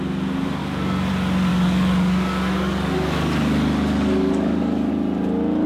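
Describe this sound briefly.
A Toyota LandCruiser's engine pulls through a river crossing with water surging around the front.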